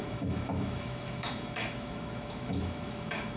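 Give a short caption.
Metal fork clinking and tapping against a cut-glass plate while cutting through an omelette: about eight irregular light clinks.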